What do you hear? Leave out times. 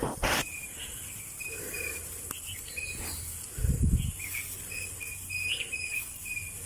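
Outdoor insect ambience: a steady high drone with strings of short repeated chirps. Over it come rustles and a few sudden thumps from a hand handling grass and herb stems close to the microphone.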